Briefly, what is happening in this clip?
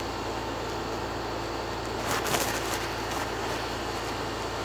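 Steady background hum and noise.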